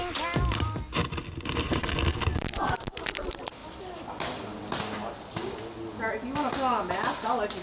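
Scattered sharp clicks and knocks, with a quick cluster about two and a half seconds in, and indistinct voices of people talking in the background over the last couple of seconds.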